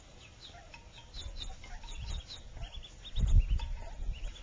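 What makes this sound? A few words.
ducklings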